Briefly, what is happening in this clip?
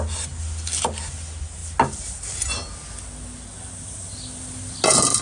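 Chef's knife chopping bell peppers on a wooden cutting board.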